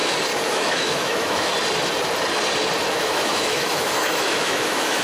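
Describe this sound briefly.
Freight train of tank cars rolling past at close range: a steady, loud noise of steel wheels running on the rails.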